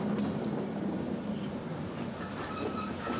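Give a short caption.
Two BB 75000-class diesel-electric locomotives heading a stone train approach with their engines running.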